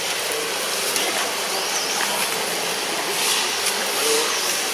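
Outdoor insect buzzing, steady and high, with short high chirps repeating every second or so.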